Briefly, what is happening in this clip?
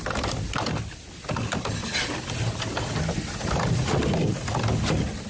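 Scissors snipping through a thin clear plastic food container, with the plastic crackling as it is handled.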